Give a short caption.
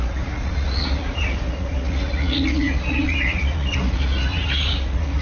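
Outdoor country ambience: scattered short bird chirps and calls over a steady low rumble, with a faint hum in the background.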